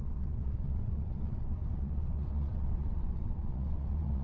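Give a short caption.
Steady low road and engine rumble heard inside a moving car's cabin.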